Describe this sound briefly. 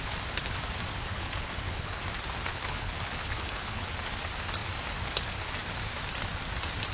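Steady rain falling, an even hiss with many scattered sharp ticks of drops landing.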